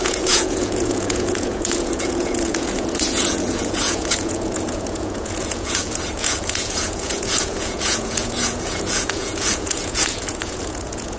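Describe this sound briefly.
Wood bonfire crackling, with many small irregular pops and snaps.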